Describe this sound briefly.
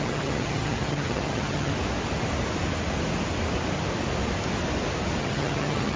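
Steady rush of a mountain stream in spate, a muddy torrent pouring over rocks, swollen after a cloudburst.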